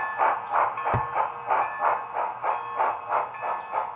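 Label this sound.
model locomotive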